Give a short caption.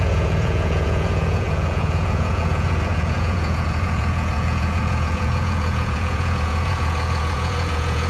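A 2002 Dodge Ram 2500's 5.9 Cummins inline-six turbo-diesel idling steadily.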